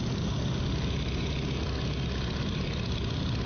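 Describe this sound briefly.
Stearman biplane's radial engine and propeller running steadily in flight, with heavy wind rush over the open cockpit.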